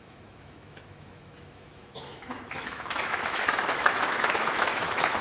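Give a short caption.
Snooker cue tip striking the cue ball with a sharp click.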